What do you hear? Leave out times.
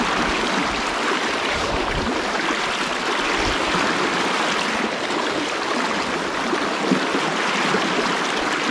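Swift, shallow river current rushing and splashing over rocks close by, a steady water noise.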